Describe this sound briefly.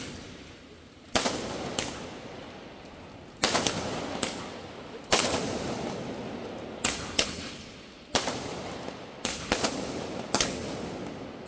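Aerial fireworks bursting overhead in a steady run.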